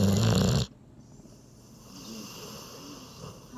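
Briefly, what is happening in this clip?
Yellow Labrador Retriever snoring in deep sleep.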